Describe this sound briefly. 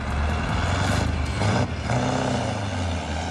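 Scania V8 diesel truck engine revving hard under heavy throttle, its pitch rising and falling as it is pushed through a burnout or donut.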